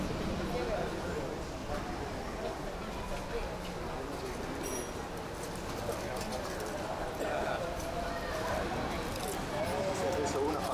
Via di Cavana, Trieste, Italy - monday early evening